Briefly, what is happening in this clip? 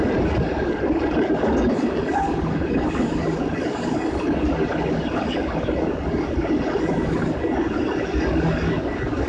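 A moving train heard from on board: a loud, steady running noise of wheels on rail that holds level throughout.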